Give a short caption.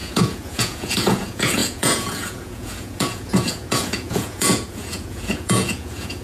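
A spoon knocking and scraping against a glass mixing bowl while stirring a thick flour-and-yogurt dough.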